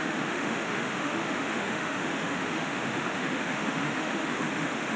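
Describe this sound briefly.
Fast-flowing mountain stream rushing and splashing over boulders in small cascades. A steady, even rush of white water.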